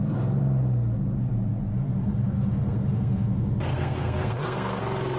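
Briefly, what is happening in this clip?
LS V8-swapped Nissan 350Z drift car's engine revving hard, heard from inside the cabin on track. The revs climb and fall repeatedly, and the sound jumps abruptly a few times.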